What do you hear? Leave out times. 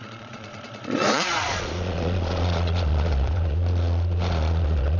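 Off-road race truck's engine revving as it drives over desert dirt, its pitch rising and falling.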